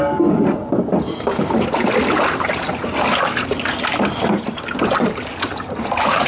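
Vinegar-and-water rust soak trickling, dripping and splashing off a tilted cast iron skillet into a plastic tub, in irregular small splashes.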